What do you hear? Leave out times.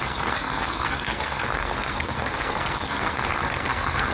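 A pot of spicy noodle soup boiling on a gas stove, the broth bubbling and crackling, growing steadily louder as it comes to a rolling boil.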